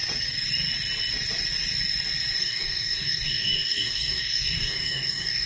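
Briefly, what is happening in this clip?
Tropical forest insect chorus: a steady, high-pitched drone.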